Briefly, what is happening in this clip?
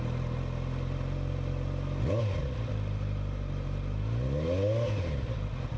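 Kawasaki Z900's inline-four engine idling with its stock muffler removed, blipped on the throttle.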